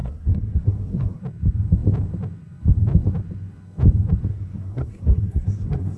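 Low, heartbeat-like throbbing pulse that swells about once a second over a low hum, with light scattered clicks above it.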